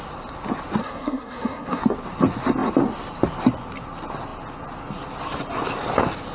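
Whole coconuts being handled in a cardboard box: a string of dull knocks and bumps, thickest about two and a half to three seconds in, with another near the end.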